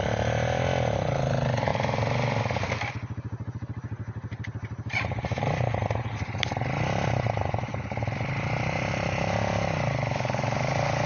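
Dirt bike engine revving up and down, easing off briefly about three and a half seconds in. The bike is stuck in a deep mud rut and is being revved to free it, its rear wheel spinning in the mud.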